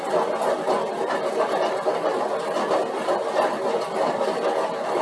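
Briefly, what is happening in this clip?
Upright stationary exercise bike whirring steadily as it is pedaled against a 150-watt load.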